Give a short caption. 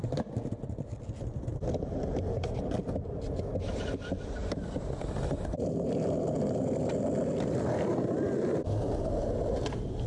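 Skateboard wheels rolling loudly over concrete and asphalt, with several sharp clacks of the board popping and landing along the way.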